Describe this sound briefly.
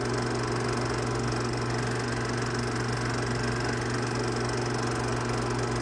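Film projector running: a steady, unchanging motor hum with hiss.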